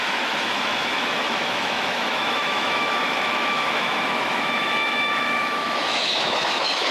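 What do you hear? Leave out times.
Freight train of container wagons rolling past with a steady rumble and faint high squealing tones.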